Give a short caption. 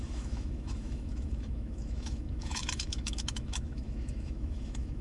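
Pickup truck engine idling, heard from inside the cab as a steady low hum.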